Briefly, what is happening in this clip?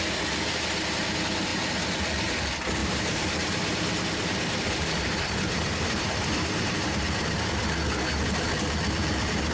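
Big-block Chevrolet V8 firing on the first crank and running on its new Megasquirt 3 Pro full sequential fuel injection with no throttle applied.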